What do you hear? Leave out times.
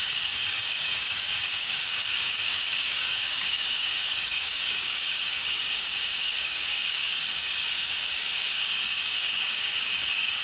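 Steam hissing out of an Instant Pot electric pressure cooker's release valve during a quick release, slowly fading as the pressure inside the pot drops.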